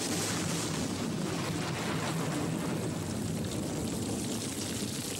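Turbulent water rushing and splashing in a loud, steady wash of noise that eases off slightly near the end.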